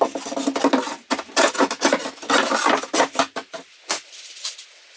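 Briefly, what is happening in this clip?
Wooden slats knocking, clattering and rubbing against a wooden closet frame as they are handled and set into place as shelves, with a dense run of rattling knocks early on and scattered single knocks after it.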